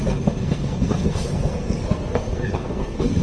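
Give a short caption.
Indian Railways express train running at speed: heavy rumble of coach wheels on the track, with clicks as they pass over rail joints.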